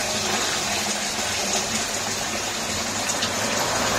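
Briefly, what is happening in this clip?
Steady running water, with a faint low hum underneath.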